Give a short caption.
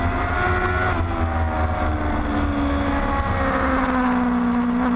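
A motorcycle engine running hard on a race track.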